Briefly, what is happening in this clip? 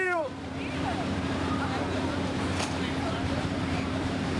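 Many people talking at once over a steady low machine hum.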